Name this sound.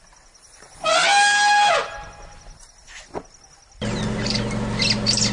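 elephant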